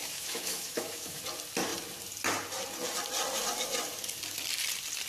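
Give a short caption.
Steady sizzling hiss of cooking on the stove.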